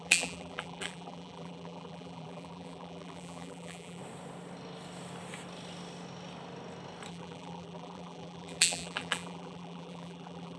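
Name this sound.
handling noise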